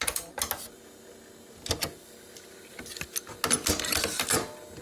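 Technics M260 cassette deck being handled: a series of sharp plastic clicks and clunks as the cassette door is pushed open and a tape is taken out and another dropped into the holder, the busiest clatter a little past the middle. A faint steady hum sits beneath.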